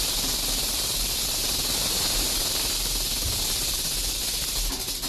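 Rattlesnake rattle: a steady, high, dry buzz that breaks into rapid separate clicks near the end before cutting off.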